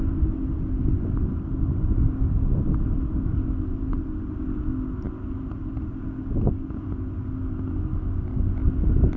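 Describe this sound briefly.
A motor running.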